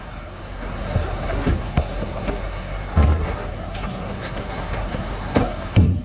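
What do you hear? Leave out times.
Diesel engine of a side-loader garbage truck pulling up, its pitch rising and falling as it moves in, with air-brake hiss.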